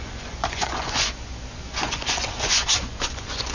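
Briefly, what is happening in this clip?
Rustling and a few light clicks of school folders being handled and held up.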